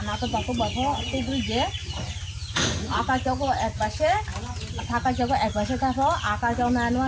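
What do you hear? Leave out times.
A woman talking quietly in conversation.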